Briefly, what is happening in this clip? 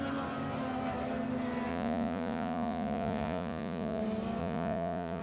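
Outboard motors of 850cc-class race boats running flat out: a steady high-revving drone.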